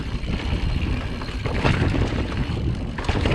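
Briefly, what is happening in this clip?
Mountain bike descending a rough rocky trail: steady wind rush on the camera microphone and tyre rumble, with frequent sharp clattering knocks from the bike as it hits rocks and roots.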